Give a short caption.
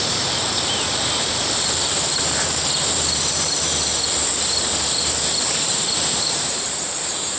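Insects chirping and buzzing in a steady, high-pitched outdoor chorus. The chorus changes abruptly a few times.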